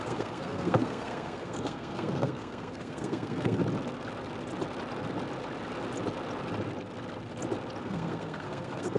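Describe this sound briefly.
Heavy rain beating on a car's roof and windshield, heard from inside the car.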